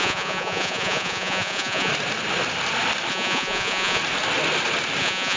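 Model container freight train running along the layout's track: a steady hissing rattle of small wheels on the rails.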